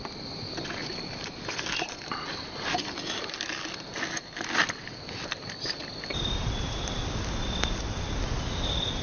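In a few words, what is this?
rain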